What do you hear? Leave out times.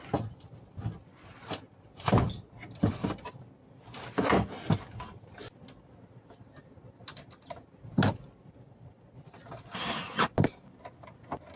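Handling and assembly noises from a split air conditioner's plastic indoor unit.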